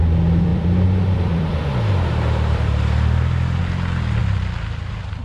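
Land Rover Freelander's engine running hard through a deep mud pit, its pitch dropping about one and a half seconds in, with the rush of tyres churning wet mud and water. The sound fades near the end.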